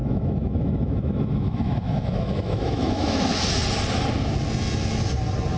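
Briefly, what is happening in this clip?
Four turbofan engines of a C-17 Globemaster III military transport jet running at high power for take-off.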